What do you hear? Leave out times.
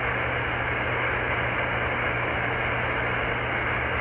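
Steady static hiss from an Icom IC-R30 receiver on 27.385 MHz lower sideband, with a low hum underneath: the open channel between transmissions, with no station keyed up.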